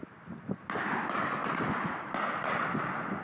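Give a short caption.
Shotguns firing on a driven game shoot: about ten shots at uneven intervals, some close together, each trailing off in an echo.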